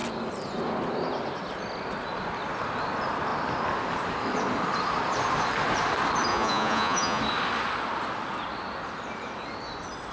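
A road vehicle passing, its tyre and engine noise swelling slowly to a peak about five and a half to six and a half seconds in and then fading away, with birds chirping faintly.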